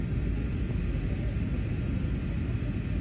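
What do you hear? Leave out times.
Steady cabin noise inside an Airbus A320-family jet airliner on its landing approach: a loud, even rumble of engines and rushing air.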